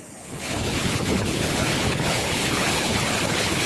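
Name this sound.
wind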